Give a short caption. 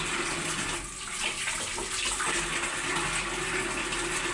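Water running steadily from a bathroom wall tap, a continuous splashing rush.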